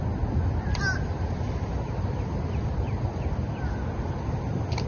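Wind buffeting the microphone as a steady low rumble, with a few faint bird chirps over it and a sharp click about a second in.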